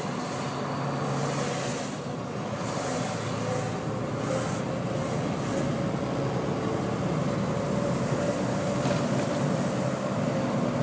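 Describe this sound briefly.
Inside the cab of a Volvo VN780 semi truck climbing uphill: the diesel engine runs steadily under load over road noise. Several brief whooshes come as oncoming trucks pass.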